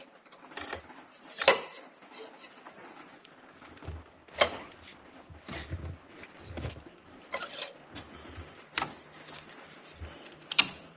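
Hands working among the parts of an engine bay and handling a metal oil filter adapter: about six scattered sharp clicks and knocks with a few soft low thuds between them, the loudest a little past a second in and near the end.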